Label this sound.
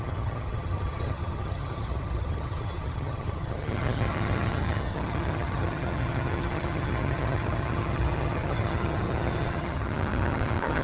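crane engine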